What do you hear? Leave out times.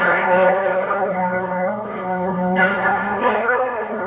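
Eight church bells tuned F♯, A, C♯, E, F♯, G♯, A, B, from the deepest up, ringing together in a full peal.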